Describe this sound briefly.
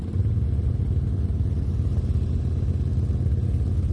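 ATV engines running close by, a steady low rumble.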